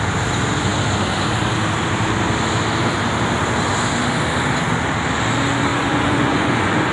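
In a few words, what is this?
traffic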